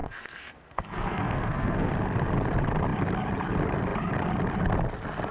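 Toy RC car driving along a concrete sidewalk: a steady rough rumble of its wheels and motor that starts suddenly about a second in, after a single knock at the start.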